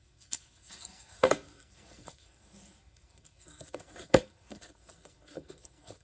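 Pre-cut wooden beehive frame parts being pushed together by hand: light wooden clicks and knocks, with two sharper knocks about one and four seconds in.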